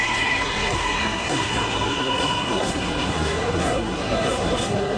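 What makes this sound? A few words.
subway train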